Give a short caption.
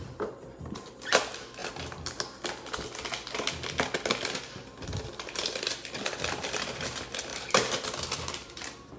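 Plastic wrapping and cardboard of a 2020 Panini Mosaic football hanger box crackling and rustling as gloved hands tear it open, a dense run of quick clicks and crinkles.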